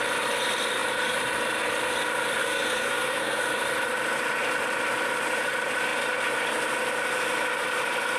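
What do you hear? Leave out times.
Truck-mounted borewell drilling rig running steadily as it drills: a continuous machine drone with several held tones, while air blows water and rock cuttings up out of the bore.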